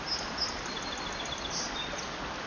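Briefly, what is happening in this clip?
Creek water rushing steadily.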